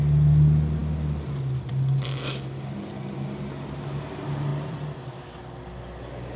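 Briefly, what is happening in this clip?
Small steel parts being fitted by hand on a milling machine's handwheel shaft: a washer and the graduated dial collar slid on.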